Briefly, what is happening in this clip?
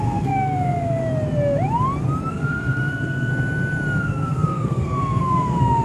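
Police car running at a steady speed, heard from inside the cabin.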